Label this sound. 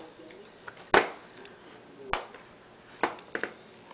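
baby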